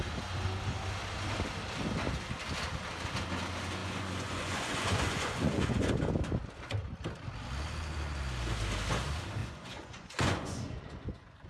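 Hyundai 5-ton dump truck's diesel engine running while the hydraulic hoist tips the bed, with sand and soil sliding out of the raised body. Near the end comes a single sharp bang, the loudest sound.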